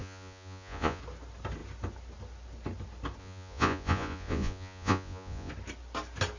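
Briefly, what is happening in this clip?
Screwdriver and metal cassette-deck chassis: irregular sharp clicks and knocks as screws are worked out and the casing is handled, over a steady low hum.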